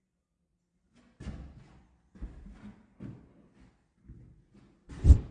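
Soft, irregular knocks of footsteps on a wooden plank floor, about one a second, with a sharper, louder thump near the end.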